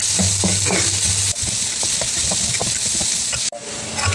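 Sliced shallots, garlic and chillies sizzling in hot oil in a wok while a spatula stirs and scrapes them around the pan, with scattered clicks of the spatula on the wok. This is the spice base being sautéed until it wilts. The sound drops abruptly and becomes quieter near the end.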